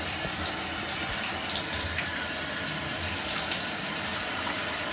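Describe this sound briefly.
Handheld shower head running steadily, its water spraying through a wet dog's coat and splashing into the bathtub.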